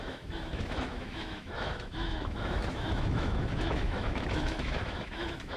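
Enduro motorcycle engine running at low revs with short throttle blips, over wind buffeting the microphone and sharp knocks as the bike rides over rocks.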